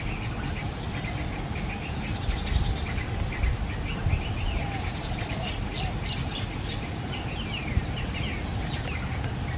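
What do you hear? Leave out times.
Tropical forest ambience: an insect trilling in steady, evenly pulsed bursts.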